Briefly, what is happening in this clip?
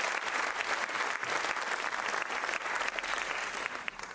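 Audience applauding.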